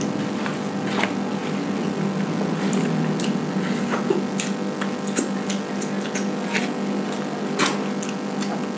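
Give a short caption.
A person eating rice with his fingers from a paper wrapping.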